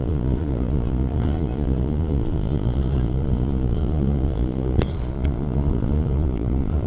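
A coach bus's engine rumbles steadily and low as the bus creeps across a ferry pontoon and down its ramp. A single sharp click comes about four and a half seconds in, and a rushing hiss rises suddenly near the end.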